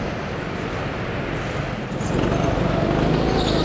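Go-kart driving on an indoor track: a steady running noise with a low hum, growing louder a little past halfway through.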